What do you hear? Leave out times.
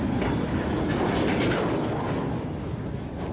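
Freight train of open-top gondola wagons rolling past, steel wheels clacking over rail joints over a continuous rumble.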